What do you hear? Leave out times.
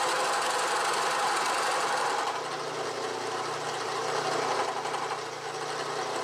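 Milling machine running with a form gear cutter milling the last tooth space of a steel gear blank held in a dividing head.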